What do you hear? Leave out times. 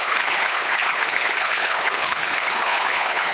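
Theatre audience applauding at a ballet curtain call: dense, steady clapping from a large crowd that keeps going without a break.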